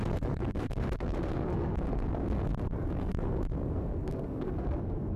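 Beirut port explosion's blast wave at close range: a continuous heavy roar that overloads the phone's microphone into distortion, with rapid crackling strokes in the first second, easing slightly after about four seconds.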